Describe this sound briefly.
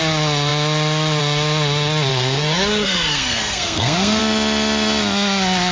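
Ported Echo CS-590 two-stroke chainsaw with an 8-pin rim sprocket revving to full throttle and cutting through large wooden blocks, about three cuts in a row. In each cut the engine pitch drops to a lower, steady note under load and rises again as it comes free. The saw holds its revs with the larger sprocket rather than bogging.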